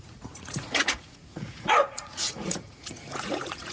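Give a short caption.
A hooked gafftopsail catfish thrashing at the water surface as it is reeled in, making a few short, sharp splashes.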